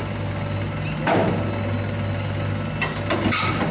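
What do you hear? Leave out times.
Heavy diesel engine running steadily.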